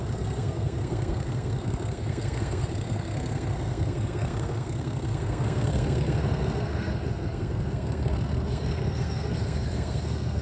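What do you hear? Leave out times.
Class 37 diesel-electric locomotive's English Electric V12 engine running under power as it hauls the train, a steady deep throb with the rumble of the coach wheels on the track.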